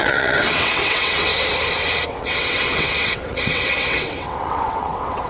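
Static hiss from a spirit box sweeping through radio frequencies, cutting out briefly twice and then stopping about four and a half seconds in.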